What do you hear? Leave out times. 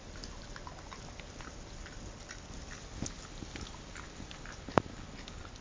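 Pembroke Welsh corgi nosing and licking at the wooden floor, with faint scattered ticks of nibbling over low room noise.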